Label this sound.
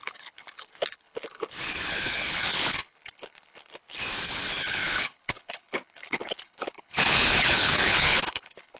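cordless drill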